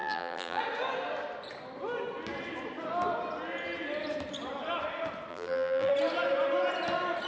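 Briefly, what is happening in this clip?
Sounds of a basketball game on a hardwood court in a large hall: the ball being dribbled and bounced, players' shoes squeaking, and players and spectators calling out.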